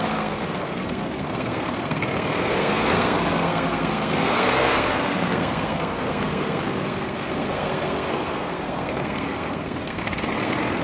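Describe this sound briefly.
Paramotor engine and propeller running behind the seat, its pitch rising and falling again and again as the throttle is worked while coming in to land.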